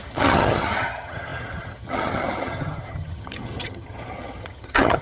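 A person breathing hard and out of breath after climbing a long, steep flight of stairs, with soft heavy breaths and a sharper, louder breath near the end.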